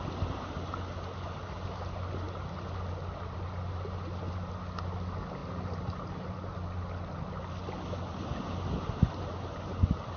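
Steady hiss of shore water and wind, under a low steady hum that fades about eight seconds in. Near the end come a few sharp knocks of boots stepping on stones.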